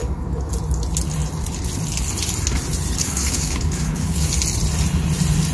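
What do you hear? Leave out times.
Garden hose spraying a stream of water that patters steadily onto a gravel driveway.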